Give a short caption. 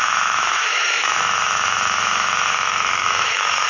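Electric demolition hammer (jackhammer) with a wooden block fitted on its bit, hammering continuously as a makeshift tamping rammer to compact gravel.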